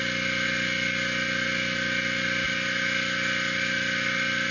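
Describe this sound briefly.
Maxtor XT-8380S 5.25-inch full-height hard drive spinning with a steady high whine.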